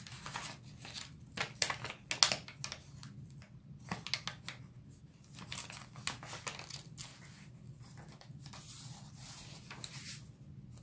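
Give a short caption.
Paper and cardstock rustling and sliding in stop-start bursts as tags and cards are pulled out of the envelopes and pockets of a paper envelope journal and handled.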